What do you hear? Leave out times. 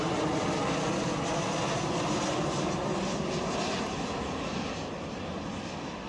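Jet engines of a Boeing 737 Next Generation airliner on final approach, passing low overhead with gear down.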